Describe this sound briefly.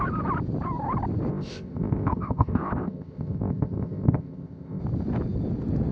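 Wind buffeting the microphone in a steady low rumble.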